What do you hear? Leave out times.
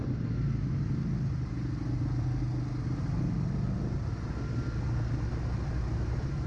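Dirt bike engine running as the bike rides along a dirt trail.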